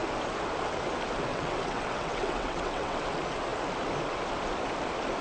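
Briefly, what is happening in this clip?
A rushing stream: steady, even water noise that does not change.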